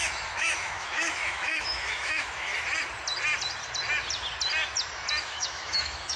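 Birds calling: a run of short harsh calls repeated about twice a second, over many thin, high chirps from small songbirds.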